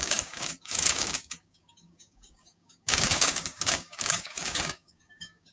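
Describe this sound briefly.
Crinkly plastic salad bag being handled and shaken as rocket leaves are tipped out of it, in four spells of loud crackling rustle with short quiet gaps between.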